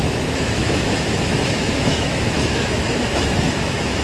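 Indian Railways passenger coaches running past on the next track, a steady rumble of steel wheels on rail, with one sharp click near the end.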